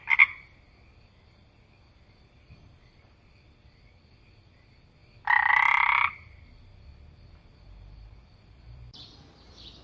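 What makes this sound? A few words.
frog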